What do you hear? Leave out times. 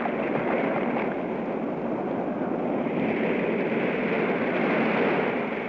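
Surf and wind on an open beach.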